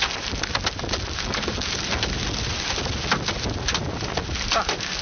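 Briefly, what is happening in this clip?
Large hailstones, about golf-ball size, pelting the car and the gravel roadside: a dense clatter of sharp knocks over a steady rushing noise.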